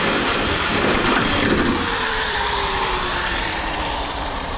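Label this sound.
angle grinder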